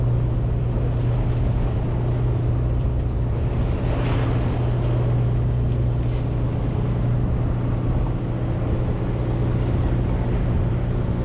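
Boat engine running steadily, a constant low hum with no change in pitch or level.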